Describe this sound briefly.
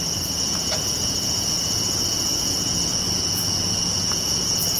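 Night insects chirring in a steady chorus: a continuous high trill at two pitches, unbroken throughout.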